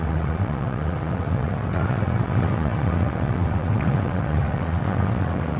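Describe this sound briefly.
Steady low rumble of ship engines running in harbour as the vessel readies for departure, with a faint high steady whine above it.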